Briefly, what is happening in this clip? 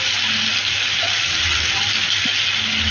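Ground chili paste sizzling steadily in hot oil in a wok.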